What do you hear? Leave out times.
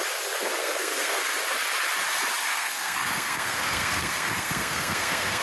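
Skis sliding and scraping over packed snow, a steady hiss.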